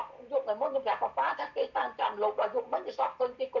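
A woman's voice talking quickly and without pause, heard through a phone's speaker on a video call.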